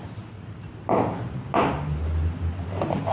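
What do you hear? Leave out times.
A table knife clicking and knocking on a wooden board as small pieces of orecchiette dough are cut and dragged across it: a few sharp knocks.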